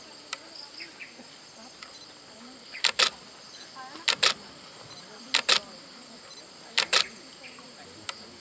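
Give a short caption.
Insects droning steadily at a high pitch.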